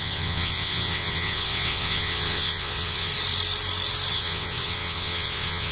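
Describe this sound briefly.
Electric drill with a water-cooled core bit grinding a round hole through window glass.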